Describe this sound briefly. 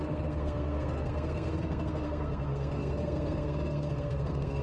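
Dune vehicle engine running continuously while driving over sand, its pitch rising and falling with the throttle.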